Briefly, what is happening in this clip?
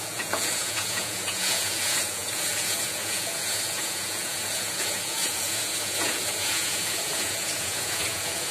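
Potato chunks frying in oil and masala in a metal kadhai over a high flame, sizzling steadily, with the scraping and tapping of a wooden spatula stirring them against the pan.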